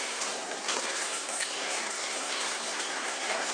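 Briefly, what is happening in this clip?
Scallops being shucked by hand at speed: a dense, continuous clatter and clicking of shells and the shucking knife.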